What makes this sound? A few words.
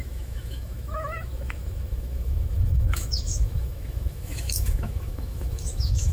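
cat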